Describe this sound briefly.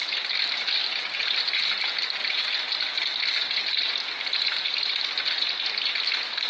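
Tofu blocks deep-frying in hot oil in a wok.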